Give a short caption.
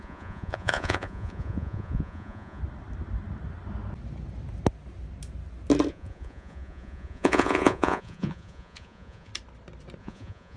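Hands rummaging through gear in a storage locker: irregular sharp clicks, knocks and clatters as plastic cases and other items are moved about.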